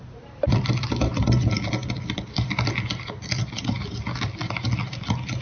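Wooden spoon stirring instant coffee granules, sugar and a little hot water in a ceramic bowl: a rapid, uneven run of small clicks and scrapes against the bowl that starts about half a second in.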